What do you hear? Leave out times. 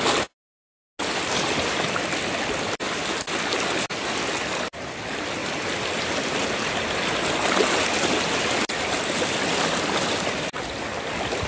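River water flowing and rushing steadily, broken by three brief gaps of dead silence.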